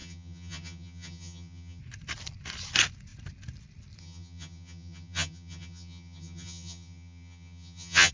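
Handling noise from nitrile-gloved hands and a tube of gasket sealant: scattered light rustles and clicks, with two louder short rustles about three and eight seconds in, over a low steady hum.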